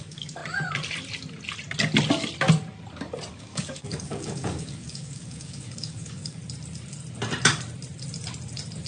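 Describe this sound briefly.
Tap water running into a plastic basin of water while hands rub and slosh raw pork offal in it, with irregular splashes and small knocks.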